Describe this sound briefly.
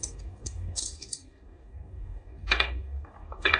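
Marbles rolling and clattering down a wooden zigzag marble run, clicking against its wooden baffles.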